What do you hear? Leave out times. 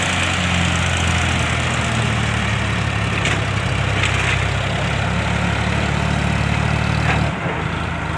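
Diesel tractor engine running, first at a lower level with an excavator's diesel working nearby.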